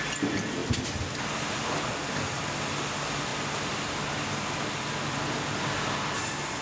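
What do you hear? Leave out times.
Tandem log band saw line running: a loud, steady machine noise over a low hum.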